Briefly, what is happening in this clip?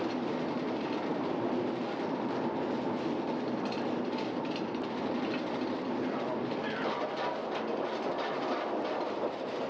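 Streetcar No. 23 running on its track, heard from inside the wooden passenger car: a steady noise of wheels rolling on the rails, with scattered clicks and rattles throughout.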